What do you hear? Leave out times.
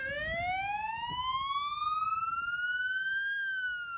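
Fire truck siren on a slow wail.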